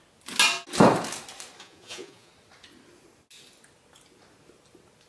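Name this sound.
glass cloche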